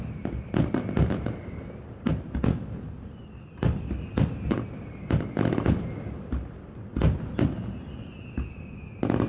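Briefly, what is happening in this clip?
Aerial fireworks display: shells bursting in rapid clusters of sharp bangs and crackles.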